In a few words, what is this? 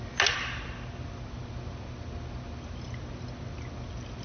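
liquid pouring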